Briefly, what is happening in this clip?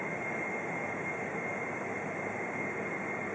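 Steady cabin noise of a KLM Boeing 777-200 taxiing, heard from inside the cabin: its GE90 jet engines' even rush with a thin, steady high whine.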